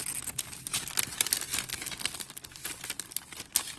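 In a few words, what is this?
plastic packaging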